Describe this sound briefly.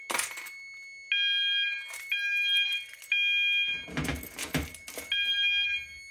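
System Sensor MASS fire alarm sounder set to its 800 Hz tone, sounding in the panel-coded temporal code-3 pattern.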